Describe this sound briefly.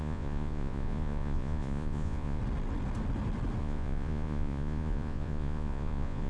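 Steady low rumble of a car driving on an asphalt road, heard inside the cabin: tyre and engine noise.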